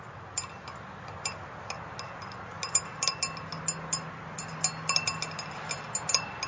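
A stirring rod clinking against the inside of a glass beaker as a solution is stirred. It gives many short, ringing taps at an irregular pace, starting about half a second in and coming thickest in the middle.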